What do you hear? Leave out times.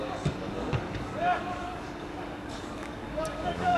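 Football players shouting on the pitch.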